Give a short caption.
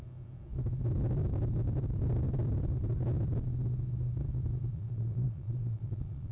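A steady low hum.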